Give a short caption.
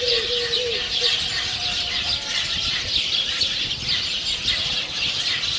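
Birds calling over open farmland.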